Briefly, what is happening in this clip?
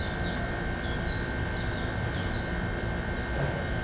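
Birds chirping in short, quick runs of high chirps, over steady background noise with a constant high-pitched tone. A couple of faint knocks come through.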